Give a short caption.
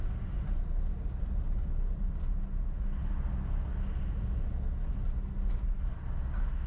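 Isuzu NLR light truck's diesel engine running steadily while driving, a constant low drone with road noise, heard from inside the cab.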